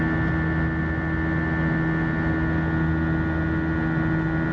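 Airbus A320 cabin in flight: the steady drone of its twin turbofan engines and the airflow past the fuselage, heard from a seat over the wing, with a constant low hum and a steady high whine.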